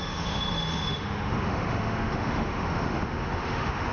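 Steady low engine-and-traffic rumble of heavy machinery at a bridge construction site, with a few faint high squeals in the first second or so.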